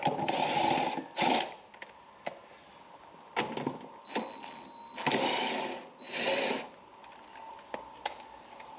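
Cordless drill run in several short bursts, each about a second or less, on a blade bolt on the underside of a zero-turn mower deck, with a few metallic clicks between the runs.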